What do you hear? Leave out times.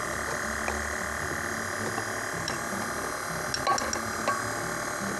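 Stand mixer running steadily at low speed as flour is added a little at a time.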